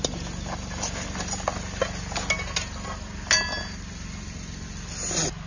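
Metal utensils and ingredient packets being handled and set down: scattered light clicks and rustles, one ringing metal clink about three seconds in, and a short rising rush of noise near the end.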